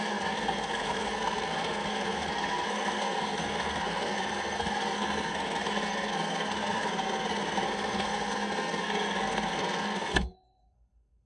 Super 8 camera SHORT burst filming
This is a Bell & Howell super 8 camera firing with the camera closed, covering the motor
cinema, film, film-projector, movie, oldschool, vintage